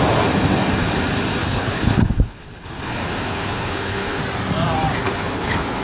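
Steady wind rush on the microphone, with two sharp thumps about two seconds in, then briefly quieter before the rush returns.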